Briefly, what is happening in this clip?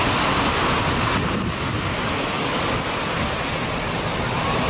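Ocean surf breaking and washing, a steady rush of whitewater, with wind rumbling on the microphone.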